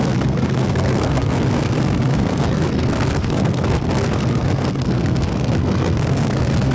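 Motorcycle riding at a steady cruising speed: an even, low engine drone under heavy wind rushing over the microphone.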